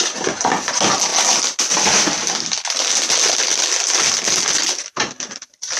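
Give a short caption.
The plastic wrapper of a small mystery-figure blind bag crinkling and crackling as it is squeezed and torn open.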